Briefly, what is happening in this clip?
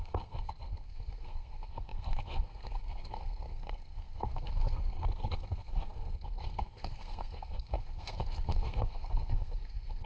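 Mountain bike ridden along a dirt trail: a continuous rumble from the tyres, with rattling and many sharp knocks from the bike over bumps.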